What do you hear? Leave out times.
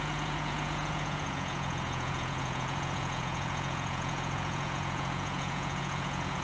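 Cummins 10.8-litre straight-six turbo diesel of a dump truck idling steadily.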